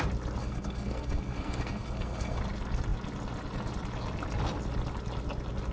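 Chicken and vegetables simmering in sauce in a skillet: a soft, steady bubbling, with a couple of light clicks as a spatula scoops from the pan, the sharpest just after the start.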